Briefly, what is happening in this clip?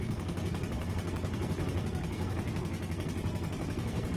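A wooden river boat's engine running steadily, a constant low drone with no change in speed.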